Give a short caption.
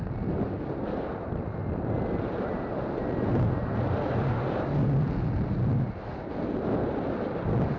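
Airflow buffeting the microphone of a paraglider's harness-mounted action camera in flight: a loud, continuous rushing rumble that swells and eases in gusts.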